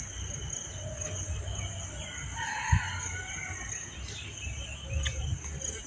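Outdoor ambience of a steady high-pitched insect drone, with a bird calling once for about a second near the middle.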